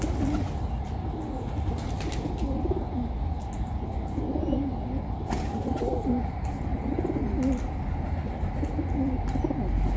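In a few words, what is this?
corella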